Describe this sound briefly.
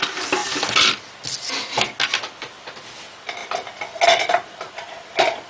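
Small hard objects such as scissors and pencils being handled and set down on a wooden table.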